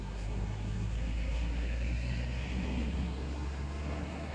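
A motor vehicle driving past close by on the road: a low engine hum with tyre hiss that swells to its loudest a second or two in, then eases off.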